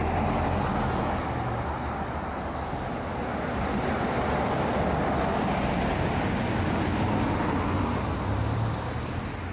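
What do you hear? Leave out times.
Road traffic: cars passing along the street.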